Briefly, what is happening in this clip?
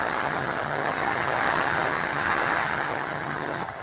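Sea waves washing onto the shore.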